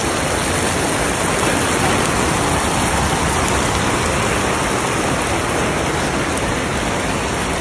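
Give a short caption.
A large batch of carrots frying in oil in a huge plov cauldron, a steady dense sizzle.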